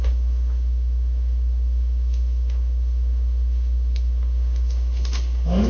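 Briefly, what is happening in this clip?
A steady low electrical hum, with a few faint mouth clicks as a man bites into a large lettuce-and-pork-belly wrap.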